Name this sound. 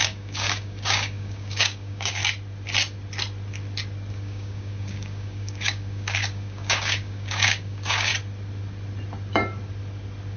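knife on toast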